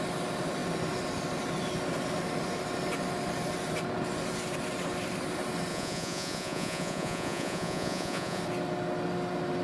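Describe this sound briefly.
Band saw cutting a blue-dyed curly maple knife-handle block: the steady tone of the running saw with the rasp of the blade going through the wood.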